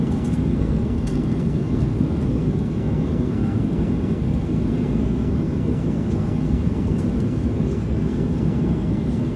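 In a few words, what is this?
jet engine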